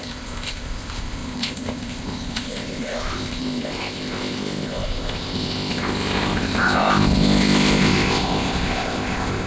Liu He Kou Rd., Shanghai - Antiques Market
Walking in the Antiques Market, Binaural recordings, Zoom H6+ Soundman OKM II